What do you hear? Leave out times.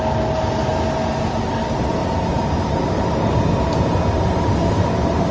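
Kawasaki C151 metro train running between stations, heard from inside the car: a steady rumble of wheels on rail with a held whine from the running gear.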